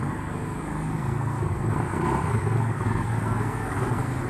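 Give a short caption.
A steady low mechanical hum with a faint motor-like drone in the background.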